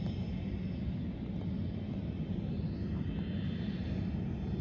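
Piper Cherokee's single piston engine running steadily at low power, heard as an even, unchanging drone.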